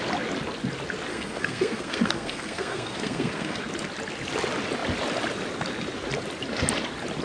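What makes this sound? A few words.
ocean waves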